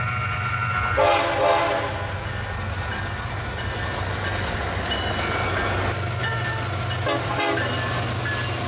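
Train horns sounding at a railroad crossing: a held chord that stops about one and a half seconds in, followed at once by a shorter, lower chord. Under them runs the steady low rumble of approaching Union Pacific diesel freight locomotives (an SD70ACe and a C44ACCTE). A brief horn-like sound comes near the end.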